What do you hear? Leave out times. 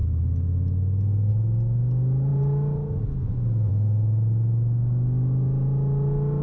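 BMW M5 E60's V10 with a G-Power bi-supercharger kit, heard from inside the cabin.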